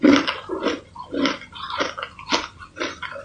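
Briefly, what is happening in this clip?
Purple-flavoured crushed ice being bitten and chewed.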